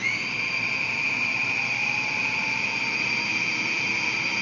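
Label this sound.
food processor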